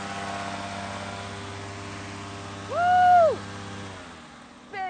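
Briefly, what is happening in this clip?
An engine on a bowfishing boat hums steadily.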